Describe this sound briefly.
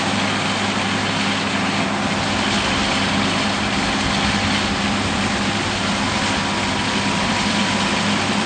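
John Deere S790i combine harvester running steadily while threshing wheat, a continuous deep engine hum with a faint whine above it, slowly growing a little louder.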